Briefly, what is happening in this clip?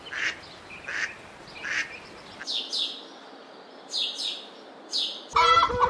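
A run of bird calls.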